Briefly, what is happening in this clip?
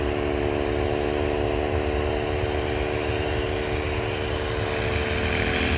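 Saito FG-33R3 33cc three-cylinder radial gasoline engine on an RC Stearman biplane, running in flight.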